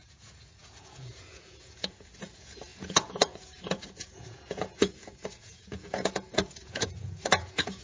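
Unbolted starter motor of a 2008 Honda Civic being twisted and wiggled around in its mounting space, knocking and clattering irregularly against the surrounding metal. The sharpest knocks come in the middle and again near the end.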